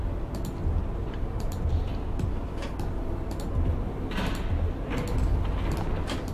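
Scattered clicks of a computer mouse and keyboard, singly or a few in quick succession about once a second, over a faint low hum.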